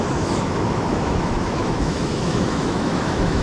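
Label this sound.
rushing noise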